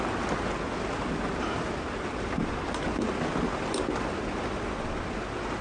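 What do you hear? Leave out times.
Steady rain heard from indoors.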